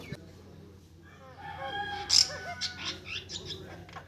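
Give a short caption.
Chestnut-tailed starling calling.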